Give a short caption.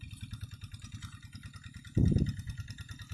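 The single-cylinder Yanmar diesel engine of a Quick two-wheel hand tractor runs steadily under load while ploughing a wet rice paddy, with a rapid, even beat.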